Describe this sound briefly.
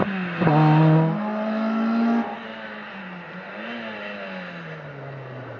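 Slalom race cars' engines revving hard and dropping again and again as they brake and accelerate through cone chicanes.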